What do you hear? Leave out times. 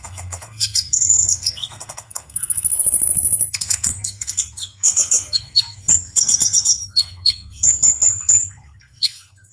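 Male copper-throated sunbird (kolibri ninja) singing vigorously.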